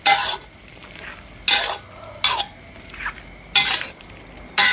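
Metal spatula scraping and turning chopped duck meat in a wok, about six strokes roughly a second apart, with the meat frying in its juices between them. The duck is nearly cooked through.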